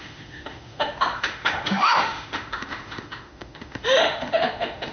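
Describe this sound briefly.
Chihuahua barking in several short bouts.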